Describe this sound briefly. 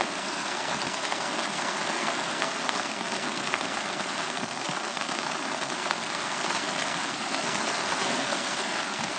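Rough sea surf stirred up ahead of a typhoon: a steady rushing of breaking waves and foam washing up the beach.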